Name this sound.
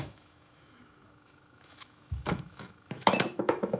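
yawn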